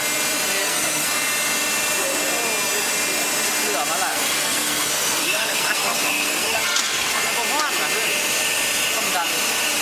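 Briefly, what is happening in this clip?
Steady, loud factory machinery noise.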